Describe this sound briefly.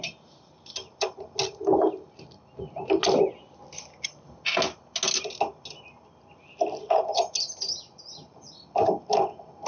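Hand work on a triplex pump's top valve ports: pliers and small valve parts clicking, clinking and scraping as the check valves are pulled from their seats, in irregular short bursts throughout.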